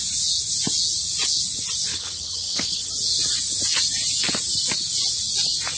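Steady high-pitched insect chorus with a pulsing hiss, over scattered sharp crackles of footsteps on dry leaf litter.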